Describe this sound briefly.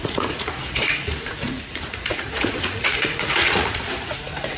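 Irregular clicks and light rattles of small plastic toys being handled.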